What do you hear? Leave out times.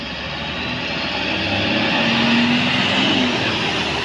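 A diesel dump truck approaching and driving past close by, growing steadily louder, its tyres splashing through wet mud.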